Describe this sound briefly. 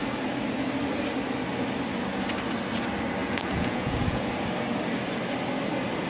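Steady rushing hum of grow-room fans running, with a few faint clicks.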